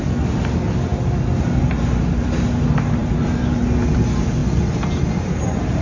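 Shopping cart rolling across a polished store floor: a steady low rumble with a few faint rattles, over a steady hum.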